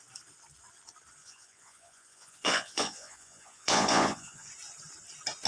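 A spatula knocking and scraping against a cooking pan as thick curry is stirred. Two quick knocks come about two and a half seconds in, a longer scrape follows about a second later, and two more knocks land near the end.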